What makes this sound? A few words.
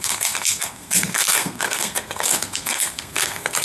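plastic bag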